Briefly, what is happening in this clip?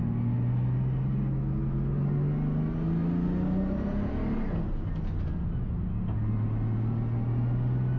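Race car's single-turbo BMW S55 inline-six running hard on track, its pitch climbing through each gear and dropping back sharply at shifts and lifts, again and again.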